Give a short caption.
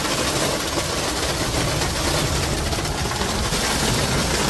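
Heavy hail and rain falling in a dense, steady hiss, with a steady low rumble underneath.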